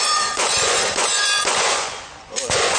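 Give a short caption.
A shot timer's short start beep.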